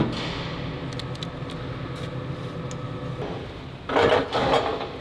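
Steel workpieces being handled: a sharp knock just after the start, then a louder run of metal knocks and scrapes about four seconds in, over a steady factory hum.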